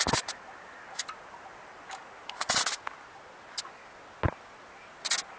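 Several faint, sharp clicks and taps at irregular intervals, a small cluster at the start and another about two and a half seconds in, with single ones in between.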